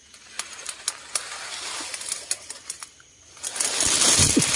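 Leaves and undergrowth rustling and snapping as a person creeps slowly through brush, then a loud burst of crashing rustle with thumps about four seconds in as he lunges into the bush to grab a snake by hand.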